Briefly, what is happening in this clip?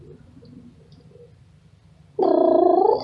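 A woman's cooing voice.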